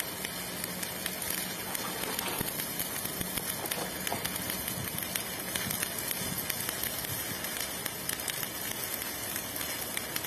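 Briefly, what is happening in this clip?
Electric arc welding on a steel pipe joint: the arc runs steadily and unbroken.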